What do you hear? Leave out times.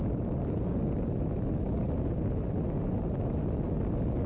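Steady rumble of a propeller biplane in flight, picked up by a camera on its wing: engine and wind noise blended into one even rush with no change in pitch or level.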